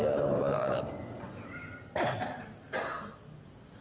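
A man coughs twice into a handheld microphone, a short sharp cough about two seconds in and a second one about a second later, each fading quickly.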